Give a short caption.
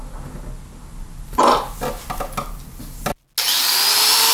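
A band saw runs and cuts through a rusty steel pruning-shear blade with a steady whine.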